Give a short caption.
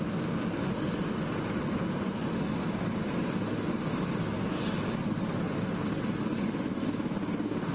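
Loud, steady aircraft noise that holds unchanged throughout, heaviest in the low range.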